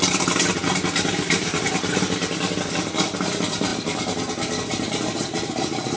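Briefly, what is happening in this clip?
Suzuki 150 V6 two-stroke outboard motor running at idle on its trailer, just after being cranked.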